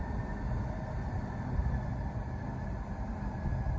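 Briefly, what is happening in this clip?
Southeastern Class 395 Javelin electric multiple unit running into the platform, a steady rumble with a thin electric whine that falls slowly in pitch as it slows.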